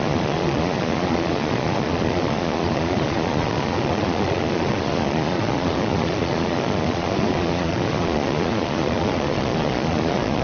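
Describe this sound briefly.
Steady rushing of white water tumbling over rocks at a small waterfall.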